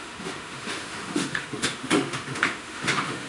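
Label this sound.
footsteps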